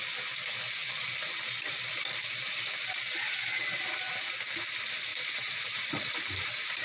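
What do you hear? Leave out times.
Pieces of wild pig meat, tomato, garlic and onion frying in a wok with a steady sizzle. A metal ladle clinks and scrapes against the wok now and then as the food is stirred.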